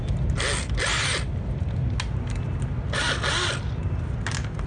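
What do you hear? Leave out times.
Hitachi FDS 12DVC cordless drill/driver run in short trigger bursts.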